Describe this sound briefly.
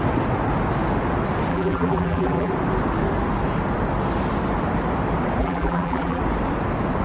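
Steady rushing hum of distant road traffic.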